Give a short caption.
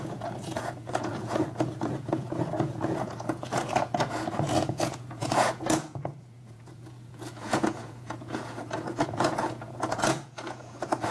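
Duct tape being handled and worked by hand into a bow: irregular clicks, rustles and scrapes of the tape, in bouts with short pauses.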